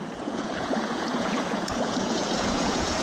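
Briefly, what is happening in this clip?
Small creek running and splashing over rocks.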